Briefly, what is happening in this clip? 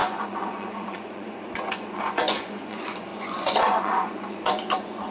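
Fingerboard with Prodigy trucks being pushed and flipped by fingers on a tabletop.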